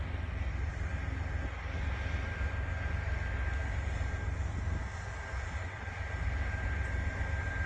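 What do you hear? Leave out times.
Two Amtrak GE P42 diesel locomotives running as the train passes.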